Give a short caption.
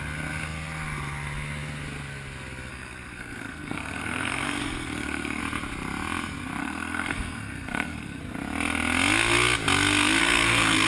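Off-road motorcycle engine running while the bike is ridden on a muddy trail, its pitch rising and falling with the throttle.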